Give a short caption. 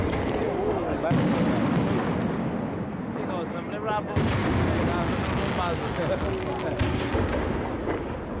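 Aerial firework shells bursting overhead.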